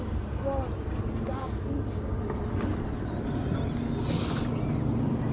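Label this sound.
boat motor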